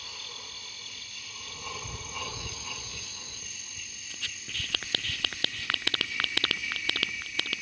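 Night insect chorus: several steady, high-pitched trills running together. About halfway in, a rapid run of sharp clicks and knocks starts and becomes the loudest sound.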